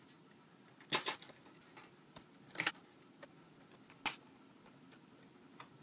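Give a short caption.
Small screwdriver and screws clicking and tapping on the aluminium bottom case of a MacBook Pro as the base is screwed back on. The clicks come at irregular times, with a few louder knocks from handling the case.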